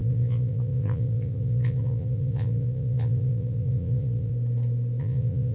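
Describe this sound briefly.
Steady low hum with scattered, irregular clicks of typing on a computer keyboard.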